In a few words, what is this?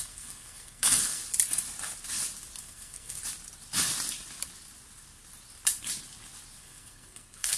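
footsteps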